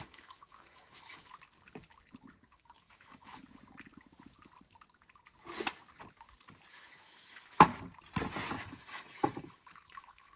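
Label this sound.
water pipe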